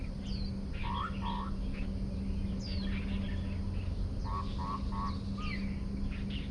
卓蘭鎮第三公墓, Miaoli County - A variety of bird sounds
Birds sound, Next to the grave, A variety of bird sounds, Binaural recordings, Sony PCM D100+ Soundman OKM II